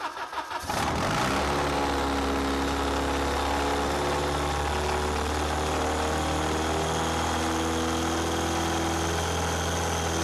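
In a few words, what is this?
car engine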